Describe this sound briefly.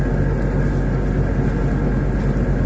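A steady mechanical drone with a continuous low hum, unchanging throughout.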